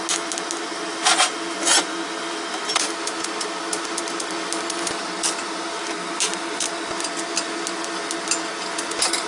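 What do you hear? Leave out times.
Hand work on a metal gas can: light scraping and rubbing strokes with scattered clicks.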